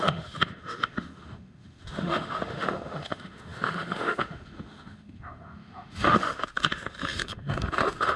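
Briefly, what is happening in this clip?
Handling noise as the camera is picked up and set down again on the metal table.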